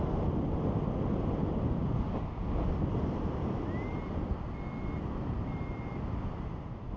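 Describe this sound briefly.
Wind rushing and buffeting over the microphone of a paraglider in flight: a loud, steady, low rush.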